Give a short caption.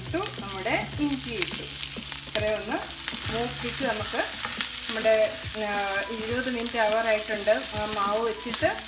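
Mustard seeds, cumin, urad dal and peanuts sizzling as they fry in a nonstick pan, stirred with a wooden spatula together with chopped green chilli and ginger. A wavering pitched sound runs beneath the steady sizzle.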